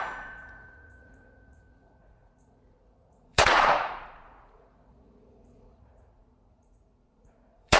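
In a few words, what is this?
pistol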